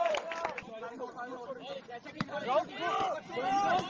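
Indistinct shouts and calls of footballers' voices on the pitch, several voices in quick short bursts, with a few sharp knocks among them, the clearest a little over two seconds in.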